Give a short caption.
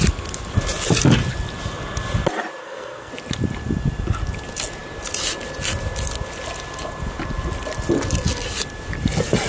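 Onions being peeled and cut with a knife on a wooden board: dry onion skin crackling and crinkling as it is stripped, with irregular knife scrapes and crunchy cuts.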